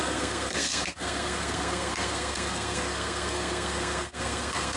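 A few faint, scattered clicks and taps from handling the smoke detector's plastic housing and circuit board with tools, over a steady low hum. The sound drops out for an instant twice.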